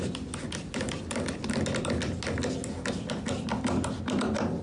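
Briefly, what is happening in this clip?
Screwdriver driving two screws into the washing machine's plastic water-valve mounting, one after the other.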